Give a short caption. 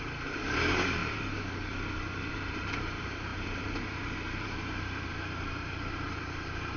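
Engine of a 2013 Can-Am 1000 XT ATV running steadily under way on a dirt trail, its pitch rising and falling with the throttle.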